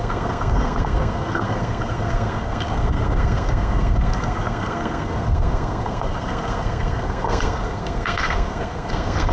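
Small waves lapping faintly against a fishing kayak's hull, with a few light clicks.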